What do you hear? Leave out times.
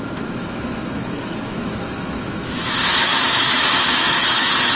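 Power tools working steel flat stock.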